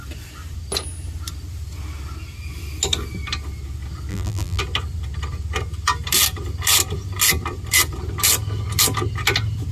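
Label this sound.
ratchet wrench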